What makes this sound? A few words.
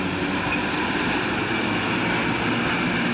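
electric locomotive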